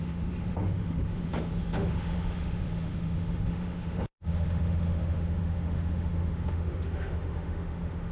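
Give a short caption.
Dump truck engine running steadily while its dump body is raised and a load of mulch slides out onto the pavement, with scattered knocks and clatters.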